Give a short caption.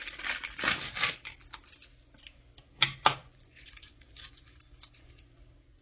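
Small plastic and vinyl toy figures being handled and set down on a tabletop.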